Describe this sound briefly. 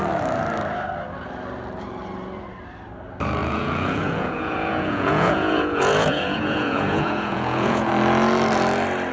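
A car engine revving up and down over and over while its tires squeal and skid, as the car slides in circles doing donuts.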